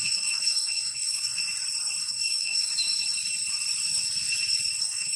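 Steady high-pitched insect drone, several unwavering shrill tones held without a break, over a low rumble.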